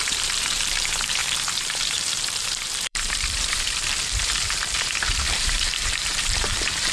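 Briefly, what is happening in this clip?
Breadcrumb-coated fish deep-frying in hot oil in an aluminium wok: a steady, busy sizzle of bubbling oil, broken by a few brief drop-outs.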